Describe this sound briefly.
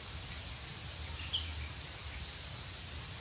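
Steady high-pitched insect chorus: one continuous trill with a faster pulsing trill above it, and a few faint short chirps now and then.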